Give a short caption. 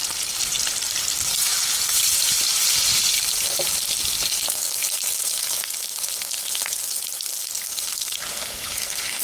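Masala-coated needlefish deep-frying in hot sesame oil: a dense sizzle full of crackles and pops.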